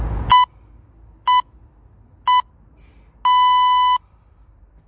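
Workout interval timer beeping: three short beeps about a second apart, then one longer beep on the same pitch. This is the countdown signalling the end of an exercise interval.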